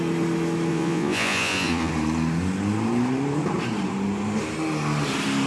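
Diesel pickup truck's engine held at high revs on the start line. About a second in it launches with a loud burst of noise, then pulls away down the drag strip, its pitch rising and dropping several times as it runs through the gears.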